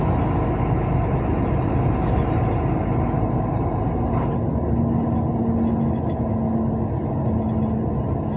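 Steady road and engine noise of a vehicle travelling along a highway. A low engine hum shifts to a higher pitch about halfway through.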